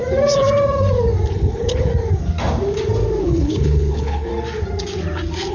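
A long, wavering howl-like call, held for several seconds and breaking briefly about two and a half seconds in.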